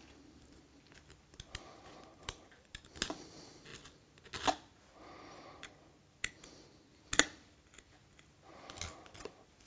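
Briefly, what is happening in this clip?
Knife cutting and scraping along lamb rib bones on a cutting board: quiet, irregular sharp clicks and short scrapes.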